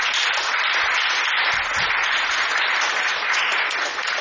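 Audience applauding, a dense patter of many hands clapping that thins to a few separate claps near the end.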